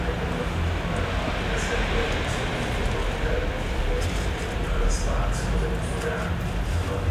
Via Capuano, Trieste, Italy - at night, a TV, someone's coming home
on the stairs below Via Capuano, weekend night, sound of a TV through an open window, someone climbs up the stairs and enters a door.
(SD702, AT BP4025)
7 September 2013, 01:00